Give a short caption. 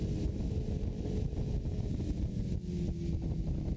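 Sport motorcycle engine accelerating hard and easing off.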